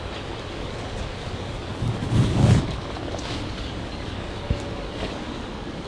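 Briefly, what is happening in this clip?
Outdoor woodland ambience: a steady soft hiss.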